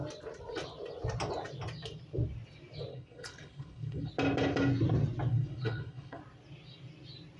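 Wooden spoon stirring cooked beans in an aluminium pressure-cooker pot: scattered soft scrapes and knocks against the pot, with a louder knock about four seconds in.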